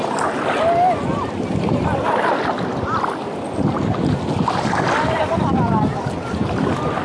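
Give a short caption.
Water sloshing and splashing around a small paddled boat moving through small waves.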